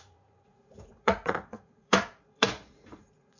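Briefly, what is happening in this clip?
A vacuum hose sucking sawdust off a CNC router bed.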